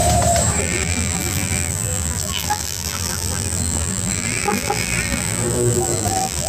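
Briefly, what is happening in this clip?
Young Aseel chicken clucking.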